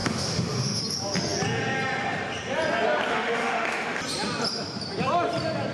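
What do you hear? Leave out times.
Basketball game in a large gym: the ball bouncing on the court while players shout and call out. Three brief dropouts to silence break it up at the edit cuts.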